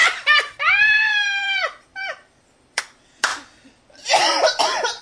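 A child's voice cries out in one long, high-pitched wordless exclamation about a second in. Two sharp smacks follow, then excited voices near the end.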